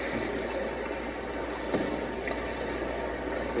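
Steady background noise with a low hum in a TV production truck's control room, during a pause in the hockey play-by-play on the monitor speakers.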